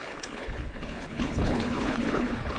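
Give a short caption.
29er mountain bike riding down rough singletrack, heard from a helmet-mounted action camera. Tyres roll over dirt and rock, with scattered sharp knocks and rattles from the bumps.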